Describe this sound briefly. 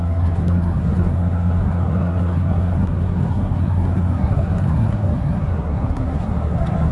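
Scania N94UB Omnidekka double-decker bus under way, heard from inside the upper deck: a steady engine drone over road and tyre noise.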